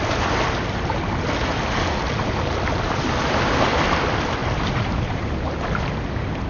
At the fishing port, wave, wind
Zoom H2n MS+XY
2 April 2018, ~13:00